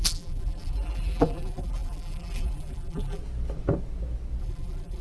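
Case Barlow two-blade slip-joint pocket knife blade snapping shut with one sharp click about half a second in, followed by a few fainter clicks and taps of handling.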